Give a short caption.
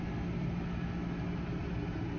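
Steady drone of running computer-room air-conditioning machinery: an even fan whoosh with a constant low hum underneath.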